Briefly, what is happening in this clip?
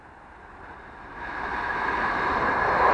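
Russian electric commuter train (elektrichka) approaching at speed and passing close by without stopping.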